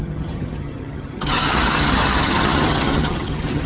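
A fabric curtain drawn along its ceiling rail. A loud swishing scrape starts about one and a half seconds in and fades over about two seconds, over a low steady hum.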